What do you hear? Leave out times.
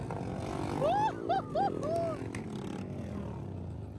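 Motorcycles running and revving as they pass, engine pitch climbing and falling, with a crowd's voices and shouts over them.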